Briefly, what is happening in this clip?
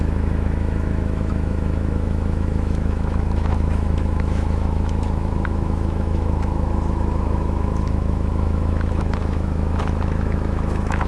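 Diesel locomotive horn of an approaching freight train sounding two long blasts in the distance.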